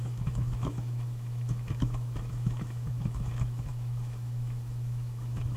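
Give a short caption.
Typing on a computer keyboard: irregular runs of keystrokes with short pauses, over a steady low hum.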